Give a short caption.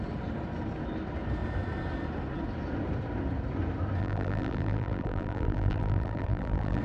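Roller coaster train running on its steel track.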